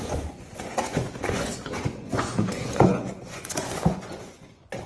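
Irregular knocks and clicks from handling the packaging and parts while unboxing an airgun, about a dozen, with the loudest about three seconds in.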